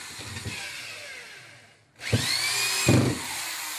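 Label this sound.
power drill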